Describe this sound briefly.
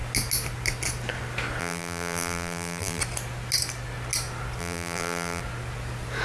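A metal tool and the metal gears of an RC differential clicking and clinking as a gear is lifted off the differential. There is a string of light, sharp clicks.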